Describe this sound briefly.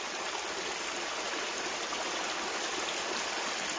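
A shallow, rocky hill stream rushing over stones in a steady rush of water.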